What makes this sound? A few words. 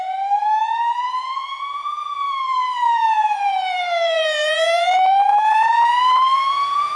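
siren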